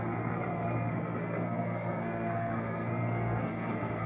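Komatsu crawler excavator's diesel engine running steadily, an even low drone.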